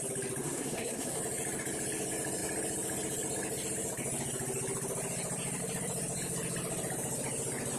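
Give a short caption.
Yerf Dog go-kart's engine idling steadily at close range, running well.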